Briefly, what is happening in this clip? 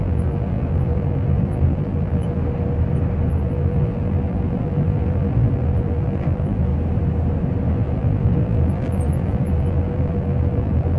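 A semi-trailer truck cruising along a highway.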